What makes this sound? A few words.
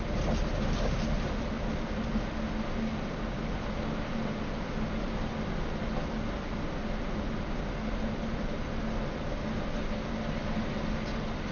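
bus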